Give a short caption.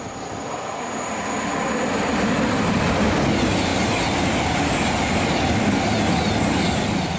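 A train passing close by on the main line.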